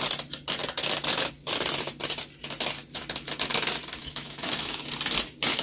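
Masking tape being peeled off the edge of a wall freshly painted with chalkboard paint: a crackling, tearing rip that comes in a run of pulls with brief pauses between them.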